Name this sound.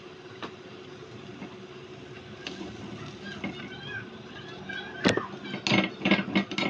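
spatula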